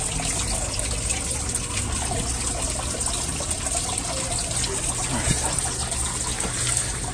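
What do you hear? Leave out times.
Steady trickle and splash of a thin stream of water falling from a pipe into a fish tank.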